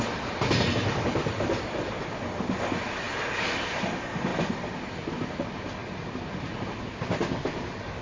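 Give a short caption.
Express passenger train running along the track, heard from an open coach doorway: a steady rumble and rush of wheels on rail, broken by irregular clicks and knocks as the wheels pass rail joints.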